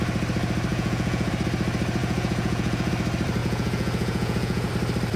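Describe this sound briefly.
Engine of a tractor-mounted water-well drilling rig running steadily, driving the rig's hydraulics while the drill pipes are pulled.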